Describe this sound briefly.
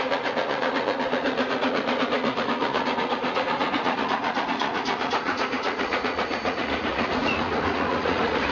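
Steam locomotive's chime whistle sounding a chord in four blasts, long, long, short and long, the standard grade-crossing signal.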